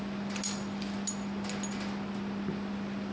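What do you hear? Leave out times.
A few light clicks and clinks of small replacement regulator parts being set down on a work surface, over a steady low hum.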